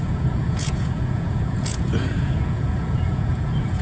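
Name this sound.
hand tools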